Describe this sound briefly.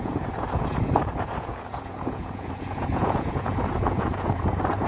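Wind buffeting the microphone, with the distant rumble of an airliner's jet engines on the runway after touchdown.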